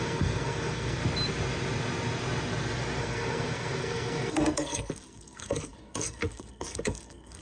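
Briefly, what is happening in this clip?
Water running steadily, like a tap, with a few sharp knocks.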